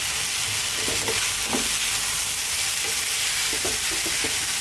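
Cold basmati rice with mushrooms and onions frying in oil in a wok on maximum heat: a steady sizzle, with a spatula scraping and tossing the rice against the pan a few times.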